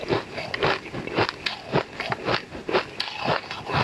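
Close-up chewing of a mouthful of crushed ice: crisp crunches at about two a second, with one sharper crack about three seconds in.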